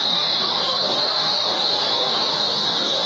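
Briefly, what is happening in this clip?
Steady high-pitched insect chorus over a soft, even hiss, with no distinct events.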